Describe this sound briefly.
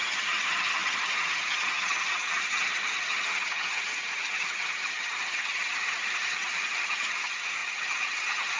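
Hailstones falling heavily, a dense, steady rattle of countless small impacts.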